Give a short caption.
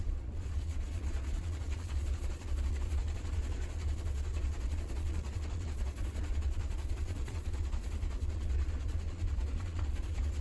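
Hands vigorously scrubbing a thickly shampoo-lathered scalp: continuous wet squishing and crackling of the foam, with a steady low rumble underneath.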